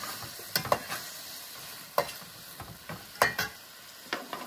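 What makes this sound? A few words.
stir-frying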